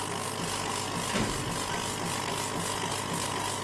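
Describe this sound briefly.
Laser engraving machine raster-engraving a rubber stamp sheet, its head shuttling rapidly back and forth.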